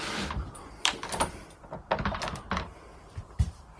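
Light clicks and knocks from a caravan's chrome bathroom door handle and latch being worked, with a soft rustle at the start and a quick run of clicks about two seconds in.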